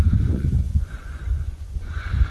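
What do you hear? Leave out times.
Wind buffeting a phone microphone in uneven low gusts, with a hiker breathing hard, out of breath from the climb.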